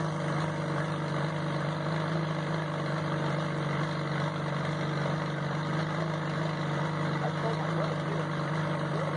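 Caterpillar RD4 bulldozer engine idling steadily, running again after sitting for 20 years.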